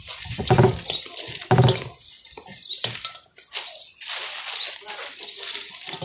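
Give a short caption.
Dry, soil-caked groundnut (peanut) plants rustling and crackling as pods are plucked off by hand.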